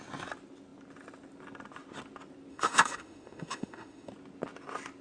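Sticky soda-flavoured candy slime being stirred and pulled with a stick in a plastic tray: soft wet squelches and scrapes, with one sharp tap about three seconds in. A faint steady low hum sits underneath.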